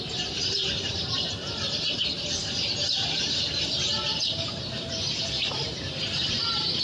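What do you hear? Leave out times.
Birds chirping continuously and faintly: many short, high chirps.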